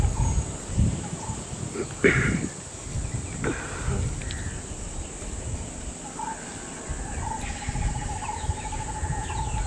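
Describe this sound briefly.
Countryside ambience: a steady high insect drone.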